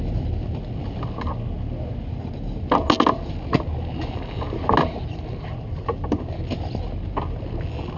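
Steady low rumble of a moving motorcycle and the wind around it, broken by a few short sharp knocks about two and a half and four and a half seconds in.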